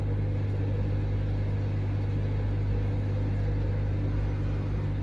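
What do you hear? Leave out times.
Steady low electrical hum of aquarium equipment such as a filter pump, with a faint hiss.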